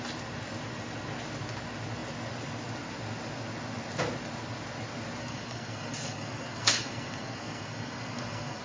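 Gas stove burner running under a pan of cooking oil as it heats: a steady low rush, with a few sharp ticks scattered through it.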